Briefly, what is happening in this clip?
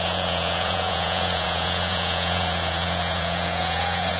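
Tractor diesel engine running hard under heavy load, a steady, loud drone.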